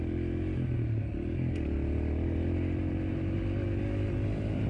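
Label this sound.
dirt bike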